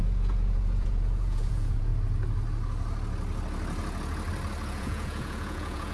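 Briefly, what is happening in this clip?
Diesel engine of an Iveco Magirus 168M11 4x4 truck running steadily.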